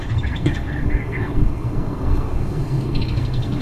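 A golf club clicks against the ball once at the very start in a short chip shot. Birds then chirp in a quick run of short calls, with another brief run about three seconds in.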